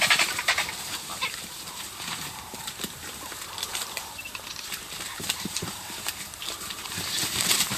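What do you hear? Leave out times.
Vultures feeding at a buffalo carcass: scattered clicks and knocks of bills pecking and tearing at meat and bone.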